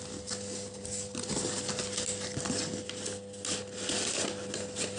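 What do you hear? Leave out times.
Packing tape on a cardboard parcel being slit with a ballpoint pen and torn away, with scattered taps and scrapes on the box.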